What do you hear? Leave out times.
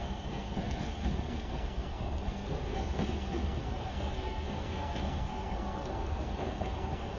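An express train's passenger coach running at about 110 km/h, heard from inside: a steady heavy rumble of wheels on rail.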